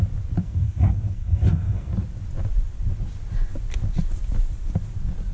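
Wind buffeting the microphone in an uneven low rumble, with scattered sharp clicks and knocks over it.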